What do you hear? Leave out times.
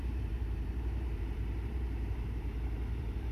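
CAT hydraulic excavator's diesel engine running steadily under load as it digs soil.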